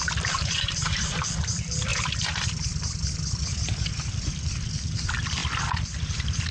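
Shallow muddy water sloshing and trickling as a fishing net is pulled and gathered by hand through mud and water hyacinth, with scattered wet rustles of the net and one sharp knock about six seconds in, over a steady low rumble.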